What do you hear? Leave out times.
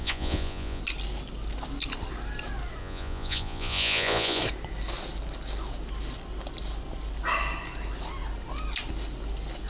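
Bites into a wedge of raw watermelon.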